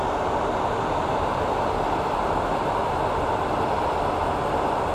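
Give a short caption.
A lathe running steadily while an aluminum honeycomb and resin pen blank is hand-sanded with 240-grit sandpaper.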